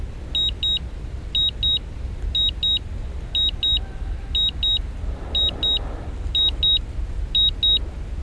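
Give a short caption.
Low-battery warning beeps from a DJI Phantom 3 Advanced's flight controls.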